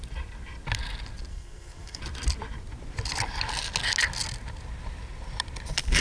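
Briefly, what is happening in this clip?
A homemade Lego-and-rubber-band rolling camera rig rattling, clicking and scraping as it moves over sand inside a gopher tortoise burrow, over a steady low hum from the cheap camera's microphone.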